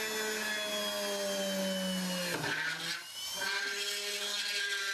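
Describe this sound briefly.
Small handheld rotary tool drilling through the plastic back case of an RC transmitter: a loud, steady motor whine.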